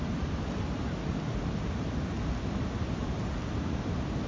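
Floodwater of the swollen Swat River rushing past in a torrent, a steady, deep rushing noise with no breaks.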